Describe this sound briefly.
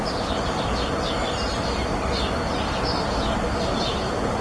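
Wild birds chirping and singing over a steady outdoor noise haze.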